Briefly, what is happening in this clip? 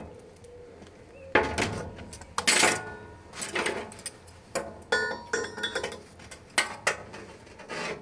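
Scattered metallic clinks and knocks, some ringing briefly: steel crucible, tongs and molds handled during an aluminium casting pour.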